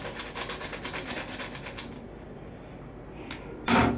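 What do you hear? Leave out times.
Fresh ginger being grated on a hand grater in quick strokes. A soft run of strokes comes first.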